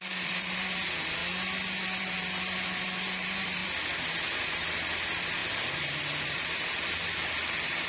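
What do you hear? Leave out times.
Large Hatta Iron Works log band saw running steadily, its blade cutting lengthwise through a big trembesi (rain tree) log, with a deep machine hum beneath the hiss of the cut.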